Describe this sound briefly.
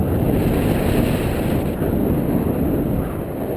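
Wind buffeting the microphone of a paraglider pilot's harness-mounted camera in flight: a loud, rough rumble that swells and eases.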